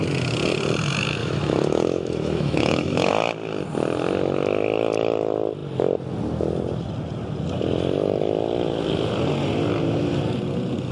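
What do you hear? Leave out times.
Utility four-wheel-drive quad bike (ATV) engines racing on a dirt track, revving up and down as the riders open and close the throttle, the pitch rising and falling over and over.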